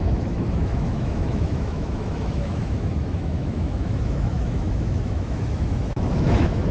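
Gale-force storm wind blowing hard on the microphone over heavy surf breaking along a seawall, a continuous loud rush of noise. A brief louder surge comes near the end.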